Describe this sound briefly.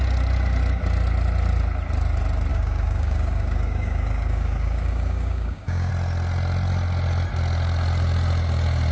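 Diesel farm tractor engine running steadily while it pulls a rotary disc plough through the soil.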